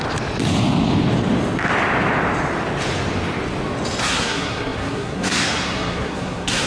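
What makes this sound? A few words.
rifle drill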